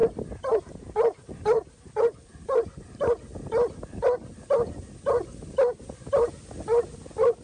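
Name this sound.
dog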